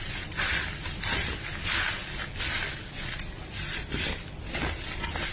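Dry, crisp puffed rice being tossed and mixed in a steel bowl: a faint crunchy rustle in short repeated strokes, about two a second.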